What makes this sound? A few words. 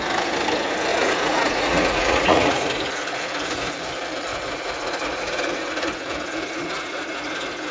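dump truck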